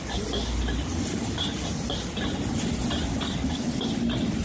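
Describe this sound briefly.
Long yellow noodles stir-frying in a steel wok: a steady sizzle of hot oil, with a metal spatula scraping and clacking against the pan in quick, irregular strokes as the noodles are tossed.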